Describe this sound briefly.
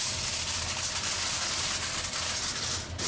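Aluminum foil crinkling and rustling as it is folded into a pouch around a soft pretzel.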